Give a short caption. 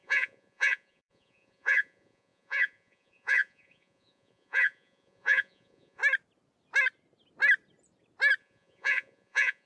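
Pied avocet calling: short, sharp notes repeated over and over in quick groups of two to four, with brief pauses between groups.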